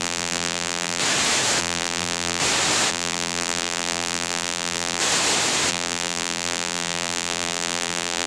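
Margaret Falls, a waterfall pouring down a rock face, making a steady, even rush of falling water with a bright hiss.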